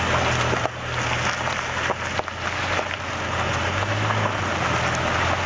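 1998 Jeep Cherokee's right front tyre rolling over a sandy, gravelly dirt trail, a steady crunching rumble with a few small stones popping, over a steady low engine drone.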